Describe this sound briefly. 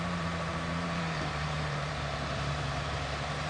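Diesel engine of a Caterpillar tracked excavator running steadily.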